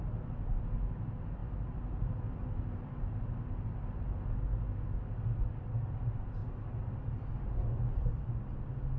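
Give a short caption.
Dodge Challenger cruising steadily at highway speed, heard from inside the cabin: a continuous low drone of engine and tyre noise with no change in pace.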